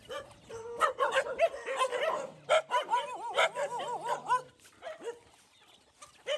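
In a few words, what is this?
dogs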